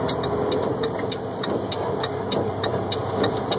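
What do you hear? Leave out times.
Steady engine and road noise inside a truck cab driving a rain-soaked highway.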